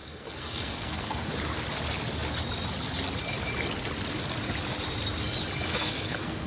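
Seawater washing against breakwater rocks: a steady rush of water.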